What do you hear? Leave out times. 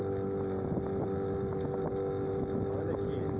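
Small outboard motor running steadily under way, an even drone.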